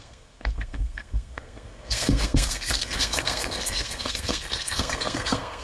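Small screwdriver working at the screws of a Stromberg 175CD carburettor's choke housing, metal on metal: a few light clicks about a second in, then from about two seconds in a dense, rapid scratching and clicking as the blade grinds in the screw heads, ending on a sharp click.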